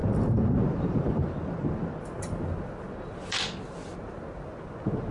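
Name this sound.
tweezers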